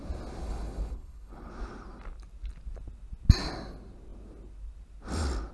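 A woman breathing softly and sighing close to the microphone: about four slow breaths a second or two apart, with one brief bump about three and a half seconds in.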